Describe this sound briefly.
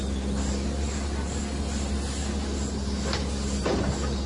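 JCB 4CX backhoe loader's diesel engine running steadily under load while the backhoe digs clay.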